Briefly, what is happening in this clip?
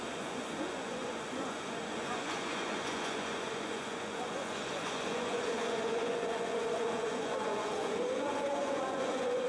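Passenger coaches rolling slowly past, moved by a TEM18D diesel shunting locomotive, with a continuous rumble and a steady hum.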